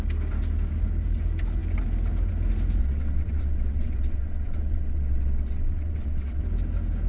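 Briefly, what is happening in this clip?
A motor vehicle's engine running.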